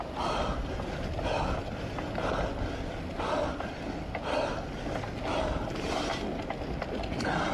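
Rolling and wind noise of a cyclocross bike being raced over rough ground, with a rhythmic pulse about once a second.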